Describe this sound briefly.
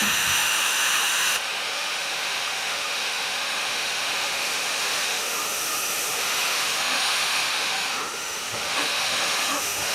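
A 12.25-inch gauge steam locomotive.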